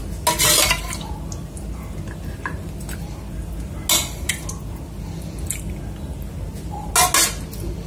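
Metal spoon scraping and knocking against the inside of an aluminium pressure-cooker pot as stew is spooned out: a short scrape about half a second in, one sharp clink, the loudest, about four seconds in, and two quick knocks near the end.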